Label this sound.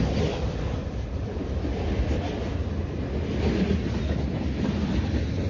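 freight train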